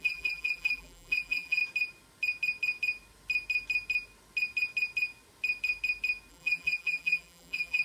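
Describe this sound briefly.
DJI Inspire 1 remote controller beeping while its firmware installs.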